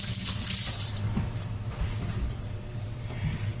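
Kitchen sink faucet running as fingers are rinsed under it; the water shuts off about a second in.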